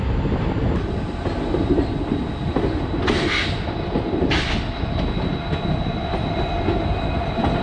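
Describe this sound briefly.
Passenger train running on the rails, its wheels and coaches making a steady rumble and clatter.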